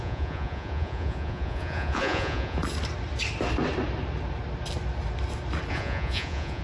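A few sharp knocks of a tennis ball and short squeaks from court shoes on an indoor hard court, bunched between about two and five seconds in, over a steady low hum that echoes in the large hall.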